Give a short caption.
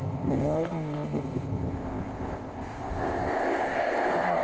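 Lada Niva (VAZ-2121) engine revving hard under load as the 4x4 climbs a steep sandy slope, its pitch rising and falling several times.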